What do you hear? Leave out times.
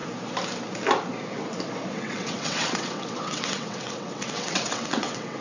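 Irregular clicks and taps at an uneven pace over a faint steady hum.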